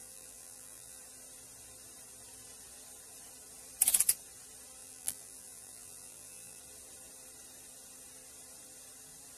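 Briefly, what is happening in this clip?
Sharp clicks and taps from handling a multimeter's test probes and a CRT television's circuit board.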